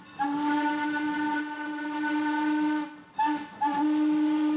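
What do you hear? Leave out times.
Steam whistle of Norfolk and Western 4-8-0 No. 475 blowing a grade-crossing signal.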